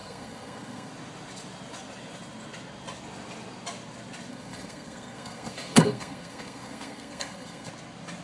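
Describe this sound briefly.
Steady low rumble inside a moving car.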